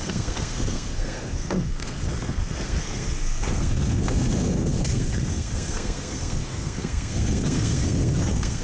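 Wind buffeting the microphone while skis scrape and hiss over wet snow with a crust on top during a fast downhill run, the rushing noise swelling and easing in waves, with a few sharp clicks.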